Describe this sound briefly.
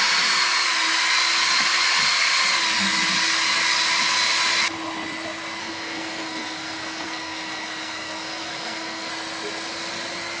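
Handheld electric paddle mixer whirring steadily in a bucket of foam concrete mix as foam is poured in from a hose.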